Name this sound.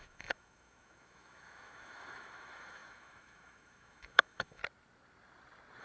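waves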